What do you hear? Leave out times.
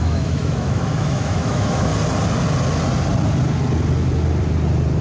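Steady motor-vehicle engine rumble with traffic noise.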